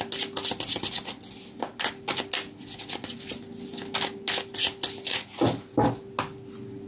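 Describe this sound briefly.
A deck of tarot cards shuffled by hand: a quick run of soft card clicks and flicks.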